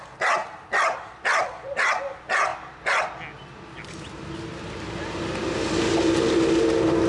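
A dog barking steadily at a protection-sport helper hidden in a blind (a bark and hold), about two barks a second, stopping a little after two and a half seconds in. Then a vehicle's engine hum grows steadily louder, as a vehicle approaches on the road.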